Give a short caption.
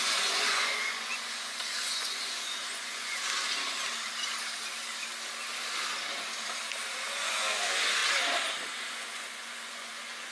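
A fine steel pick and pointed tweezers working the tiny spring contacts of a multi-pin connector.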